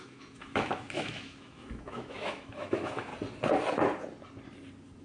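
Small cardboard charm boxes being handled and set down on a table: a few soft knocks and rustles, the loudest about three and a half seconds in.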